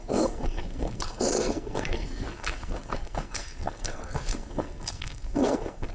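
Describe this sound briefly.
Close-miked eating: a person biting and chewing noodles and other food from a soup bowl, with irregular crunches and mouth sounds picked up by a clip-on lavalier microphone.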